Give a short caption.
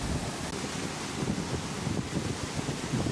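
High-pressure water jets of a drive-through truck chassis washing machine spraying hard against a truck: a loud, steady rushing hiss of water.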